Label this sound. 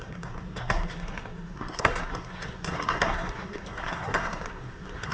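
spoon stirring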